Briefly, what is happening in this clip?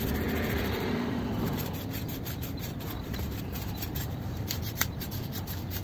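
Small fatwood (resin-rich pine) ring being worked by hand on a short rod: faint rubbing and scraping of wood, with scattered small clicks and a couple of sharper ticks.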